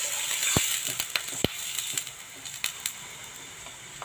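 Water poured into a hot frying pan of sautéing vegetables: a burst of sizzling and crackling that dies down over a couple of seconds as the water cools the pan, with two sharp ticks within the first two seconds.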